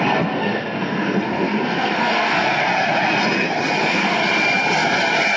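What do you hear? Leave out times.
Bombardier CRJ900 on final approach with landing gear down.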